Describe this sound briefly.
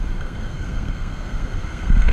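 Wind buffeting the microphone on a moving electric bike.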